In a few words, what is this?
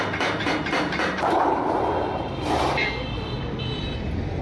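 mallet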